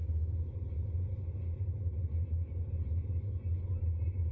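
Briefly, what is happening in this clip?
A sportfishing boat's engines running steadily, a deep, even drone.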